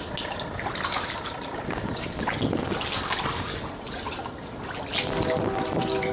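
Water dripping, trickling and splashing lightly in irregular spatters, as water laps at a kayak under a pier. About five seconds in, a steady sound of several held pitches comes in underneath.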